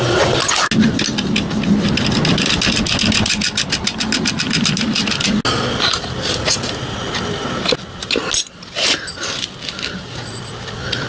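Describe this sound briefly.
Small metal parts and hand tools clinking and rattling on a workbench while a steel mounting bracket is fitted to an electric motor.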